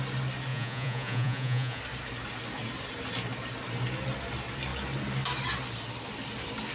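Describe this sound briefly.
Pork intestines sizzling and simmering in a wok over a gas burner: a steady low rumble of the burner under a constant frying hiss.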